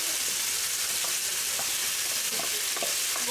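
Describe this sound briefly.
Diced bacon sizzling in clarified butter in a cast-iron pan, a steady hiss with scattered small pops and crackles. A wooden spatula scrapes chopped onions into the pan and stirs them in.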